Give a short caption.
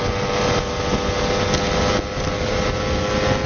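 Two-stroke Lambretta scooter engine running while riding downhill.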